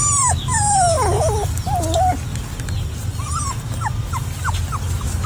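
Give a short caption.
Puppies whimpering.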